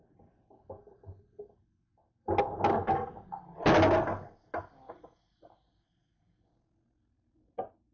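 Loud clattering and knocking at the kitchen sink for about two seconds, with lighter knocks before it and a single sharp click near the end.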